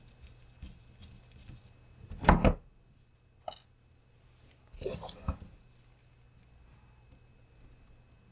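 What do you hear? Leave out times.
Hex driver and the small plastic and metal parts of a TRX-4M crawler's front axle being handled as the differential screws are taken out: scattered light clicks and rattles, with a few sharp louder knocks and clatters.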